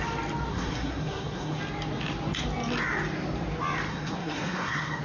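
Fingers mixing rice with curry and dal on a steel plate: soft wet squishing, with one sharp click about two seconds in, over a low steady hum.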